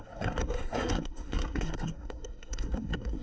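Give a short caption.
Underwater audio of a spearfishing dive: a muffled rumble of water with crackling and clicking as the diver moves.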